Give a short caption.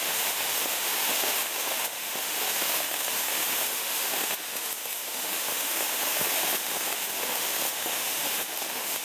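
Heavy rain pouring down steadily onto canal water and wet pavement, a dense, even hiss of splashing that never lets up.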